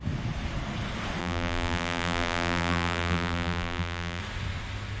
Sound effects > Vehicles
A bus passes by
Passing, bus-stop